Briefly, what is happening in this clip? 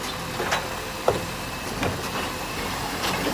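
Iveco side-loader garbage truck running at the kerb while its automated arm lifts and tips wheelie bins, with scattered clanks and knocks.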